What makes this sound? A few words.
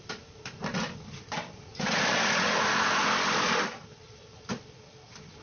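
jigsaw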